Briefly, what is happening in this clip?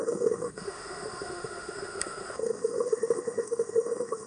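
A scuba diver breathing through a regulator underwater.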